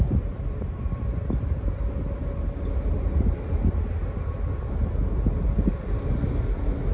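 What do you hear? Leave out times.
Ben-my-Chree, a passenger/ro-ro cargo ferry, running its engines as it comes into harbour: a steady low rumble with a faint even hum. Wind buffets the microphone in uneven low gusts, and faint high chirps come and go.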